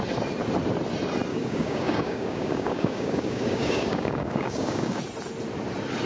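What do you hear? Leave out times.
A train passing.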